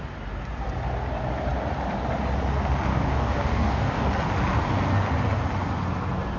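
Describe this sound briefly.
City street traffic.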